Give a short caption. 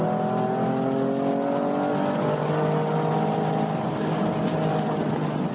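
A 2005 Porsche 911 GT3's flat-six engine, heard from inside the car at track speed. Its pitch climbs again and again under acceleration and falls back each time, over road and wind noise.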